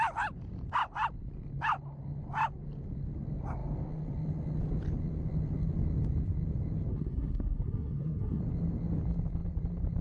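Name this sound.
dog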